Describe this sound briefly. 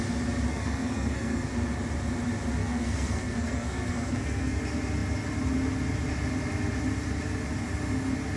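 Steady low machine hum with a few held tones.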